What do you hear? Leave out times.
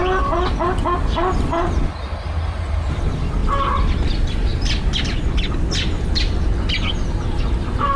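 Bird calls.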